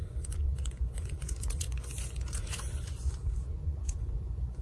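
Light, scattered clicks and crinkles of a clear plastic retail bag being handled and turned in the hands, over a steady low hum.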